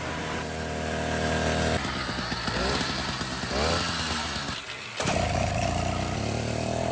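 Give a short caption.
Small two-stroke engine of a motorized chopper bicycle running under way as the bike is ridden past, its pitch rising and falling with the throttle.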